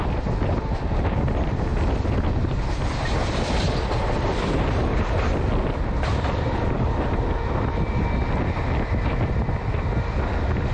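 Mumbai suburban electric local train running at speed, heard from its open doorway: a steady rumble of wheels on rails, with wind on the microphone and scattered clicks of the wheels over rail joints.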